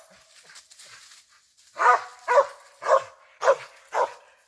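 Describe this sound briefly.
Squirrel dog barking treed, the sign that it has a squirrel up the tree.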